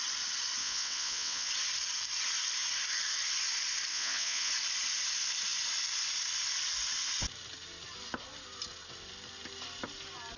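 Squash, hot dogs and potatoes sizzling as they fry in a pan, a steady hiss that stops abruptly about three-quarters of the way through. A few sharp clicks follow over a much quieter background.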